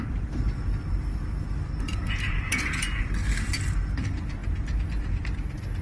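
Hexagonal wire mesh weaving machine running: a steady low rumble with scattered metallic clicks, and a cluster of jingling clinks about one and a half to three and a half seconds in.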